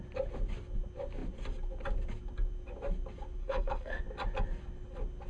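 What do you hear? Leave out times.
Irregular clicks, knocks and scraping of a SharkBite water hammer arrestor being handled and screwed by hand onto a washing-machine supply valve, with a few sharper knocks.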